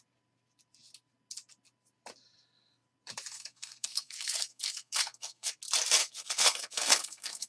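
Trading cards clicking and sliding against each other in the hands, then a foil wrapper of a Panini XR football card pack crinkling and tearing open. The crinkling starts about three seconds in as a dense run of crackles and grows louder toward the end.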